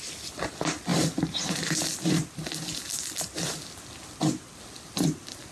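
Fluffy slime being stretched, torn and kneaded by hand: irregular soft crackling and tearing. Two sharper pops come near the end.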